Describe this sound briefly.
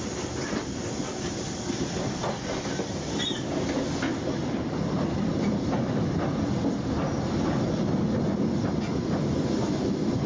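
InterCity 125 (HST) train running over the rails, heard from the coach: a steady rumble of wheels on track with irregular sharp clicks from the rail joints.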